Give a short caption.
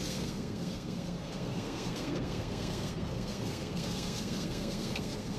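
Hurricane-force eyewall winds of a Category 4 hurricane with driving rain: a loud, unbroken rush of noise with a deep rumble underneath.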